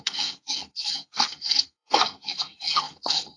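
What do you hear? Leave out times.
Wooden straightedge sawed back and forth across a freshly placed ARDEX A 38 sand-cement screed mortar bed.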